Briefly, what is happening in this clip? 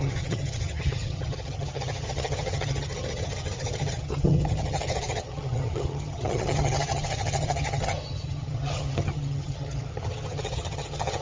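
Coloured pencil scratching across paper in short stretches of shading, with a few soft knocks.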